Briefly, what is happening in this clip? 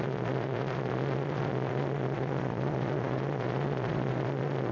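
Helicopter in flight heard from inside the cabin: a loud, steady drone of rotor and engine, a constant low hum under an even rushing noise.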